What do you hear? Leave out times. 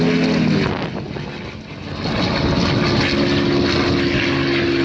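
Two propeller-driven aerobatic trainers, including a Yak-52 with its radial engine, flying past in formation.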